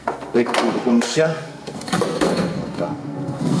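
A series of sharp plastic clicks and knocks from hands working the switches and controls of an electric scooter as it is switched on, mixed with some speech.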